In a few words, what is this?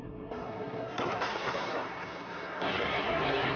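skateboard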